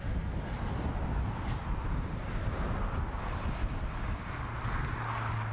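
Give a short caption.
Steady jet engine noise from a Boeing 777-300ER's GE90 engines as it taxis, with wind buffeting the microphone.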